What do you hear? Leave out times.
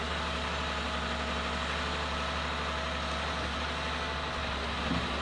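Komatsu 875 forwarder loading logs with its crane and grapple.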